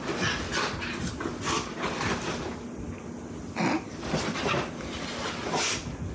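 Samoyed puppy making a string of short dog noises while playing, about nine in all, the loudest about three and a half seconds in.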